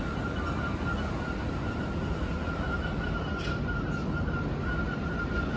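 Heavy cement-plant machinery running: a loud, steady industrial din with a constant high whine running through it.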